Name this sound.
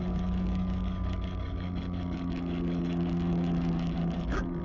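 RC airplane motor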